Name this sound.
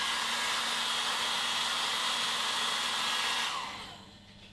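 hair dryer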